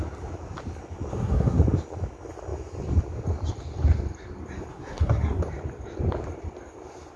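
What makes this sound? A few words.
car horn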